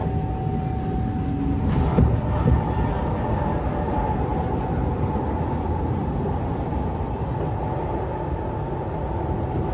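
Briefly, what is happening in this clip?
Singapore MRT train running, heard from inside the carriage: a steady rumble of wheels and motors with a steady whine.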